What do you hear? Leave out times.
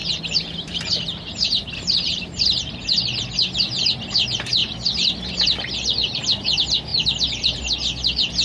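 A brood of baby chicks peeping all together, a dense, unbroken mass of short high chirps overlapping one another.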